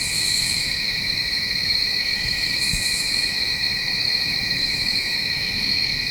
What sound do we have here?
Soundscapes > Nature
Crickets and a Light Wind
Sound of Crickets along with a very light Wind in the background. Recorded with a ZOOM H6 and a Sennheiser MKE 600 Shotgun Microphone. Go Create!!!
Wind, Night, Ambience, Breeze, Nature, Crickets